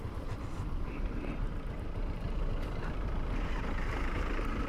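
Steady wind rumble on the camera's microphone and road noise from a motorcycle riding, a Yamaha R15 V2 single-cylinder bike.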